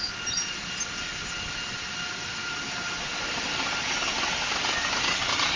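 JR 700 series Shinkansen pulling out of the station, sped up six times: a rushing hiss that grows steadily louder as the train picks up speed past the platform, with a rapid clatter coming in near the end.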